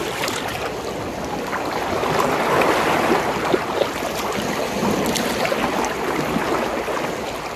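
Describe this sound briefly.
Calm sea waves breaking gently on the shore.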